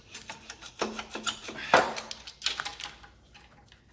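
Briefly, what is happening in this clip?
Irregular clicks, clinks and rubbing of gloved hands handling parts and wiring in a car's engine bay.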